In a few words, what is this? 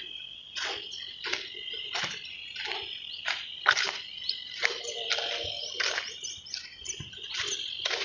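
footsteps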